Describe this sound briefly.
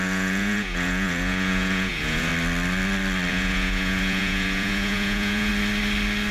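Off-road motorcycle engine under way, with wind rush on the microphone.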